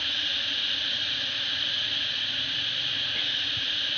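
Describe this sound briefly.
Steady high-pitched drone of a forest insect chorus, unbroken and even.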